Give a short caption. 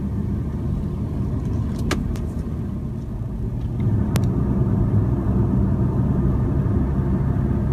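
Car engine and tyre rumble, heard from inside the cabin while driving steadily.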